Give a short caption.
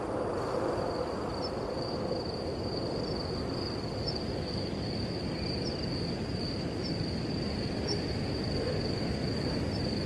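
Outdoor nature ambience: a steady high-pitched insect trill over a low rushing noise.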